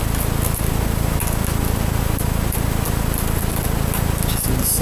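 Small precision screwdriver turning screws out of a Chromebook's plastic bottom case: irregular light ticks and clicks as the bit works the screw heads, over a steady low hum.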